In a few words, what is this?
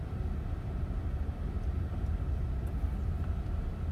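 car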